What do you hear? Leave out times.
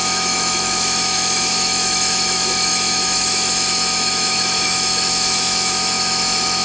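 Plasma cutter cutting through the steel shell of a fridge compressor: a steady hiss and buzz with steady humming tones beneath.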